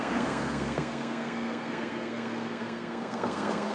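City street traffic: vehicles driving through an intersection, with a steady engine hum for a couple of seconds in the middle.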